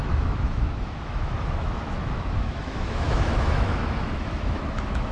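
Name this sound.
wind noise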